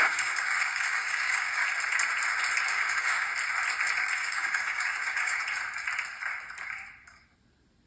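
Audience applause, heard through a computer's speakers. It drops a step just after the start, carries on steadily, then dies away about six and a half seconds in.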